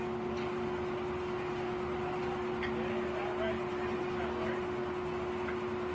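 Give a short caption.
Old circle sawmill running idle between cuts: the large circular saw blade and its drive spinning with a steady, unchanging hum and no log in the cut.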